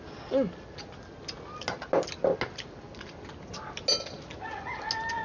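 Spoon and tableware clinking against plates and a metal tray during a meal: a few sharp clinks, the loudest about two seconds in and another about four seconds in that rings briefly. Short vocal sounds come at the start and a held hum near the end.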